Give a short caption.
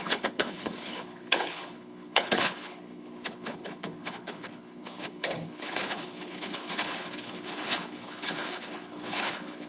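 Bare hands scraping and scooping thick frost inside a freezer: a long run of short, irregular scrapes and crunches, with a steady low hum underneath.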